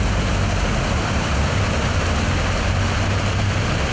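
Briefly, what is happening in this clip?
Cars driving through deep floodwater on a street, their tyres churning up and spraying water in a steady rushing noise, with a low engine hum underneath.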